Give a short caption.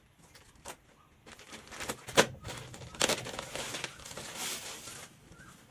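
Clear plastic polybag crinkling and rustling as a shirt is handled and pulled out of it, with scattered sharp taps and clicks.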